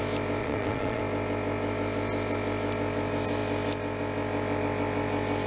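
Airbrush compressor running with a steady electric hum, while the gravity-feed airbrush sprays a dark weathering mix in short hissing bursts of under a second, four times.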